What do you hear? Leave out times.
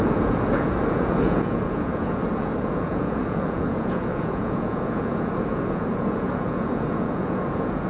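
Tram running along the rails, heard from inside the cab: a steady rumble of wheels and running gear with a faint steady whine.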